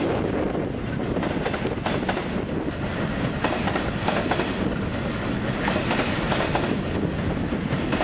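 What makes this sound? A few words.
freight train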